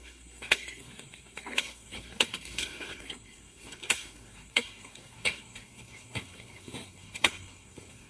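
Irregular sharp knocks and thuds, about one a second, as oil palm fruit bunches are speared with metal-tipped poles and thrown up into a dump truck's bed, landing on the load.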